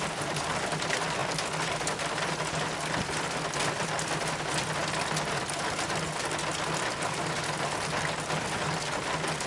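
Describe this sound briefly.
Steady rain, with rainwater trickling and dripping down a metal rain chain as a dense patter of small drops. A faint steady low hum sits underneath.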